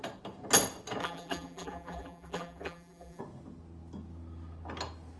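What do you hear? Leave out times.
A cast-iron bench vise being worked to press a rubber suspension bush.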